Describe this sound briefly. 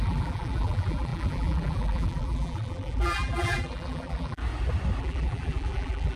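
Vintage trucks' diesel engines running loud as they drive past in parade.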